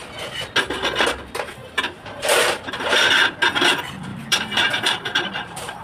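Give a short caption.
Steel rebar being worked by hand: irregular clinks and taps of metal on metal.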